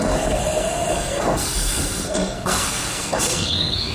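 CNC machining centre starting its cycle: several short bursts of air hiss, then near the end a whine that rises in pitch and levels off high as the spindle spins up.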